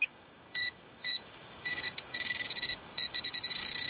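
Handheld metal-detecting pinpointer probe sounding: after a few faint ticks come separate high beeps, which quicken into rapid pulsing and then a steady tone near the end. This is the probe signalling a metal target close to its tip.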